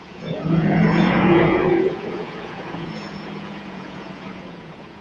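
Scania L94UB bus's diesel engine heard from inside the passenger saloon, running loud for about a second and a half as the bus accelerates, then dropping back abruptly to a quieter steady drone that slowly fades.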